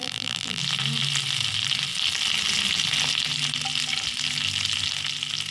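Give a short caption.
Hot oil in a kadai sizzling loudly as fresh curry leaves are dropped into a tempering of mustard seeds and lentils, bursting into a dense hiss at once. The frying carries on while a wooden spoon stirs the pan.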